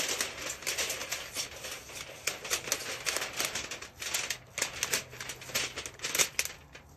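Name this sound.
stovepipe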